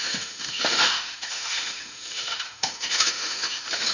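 Clicks and knocks from a clear plastic jar and its screw-on plastic lid being handled, in several short, irregular clusters.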